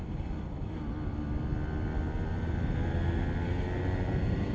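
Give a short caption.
Motorcycle riding along.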